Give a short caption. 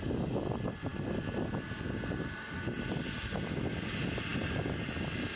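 GE90 turbofan engines of a Boeing 777-200ER running at low taxi thrust: a steady loud rumble with a faint high whine over it.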